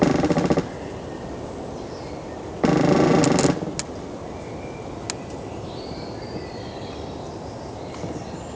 Lithuania, half fallen tree
half fallen tree loaning on other tree
Utenos apskritis, Lietuva, 18 April